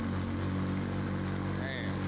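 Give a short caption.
McLaren Senna's twin-turbo V8 idling steadily after start-up, a deep, even running sound.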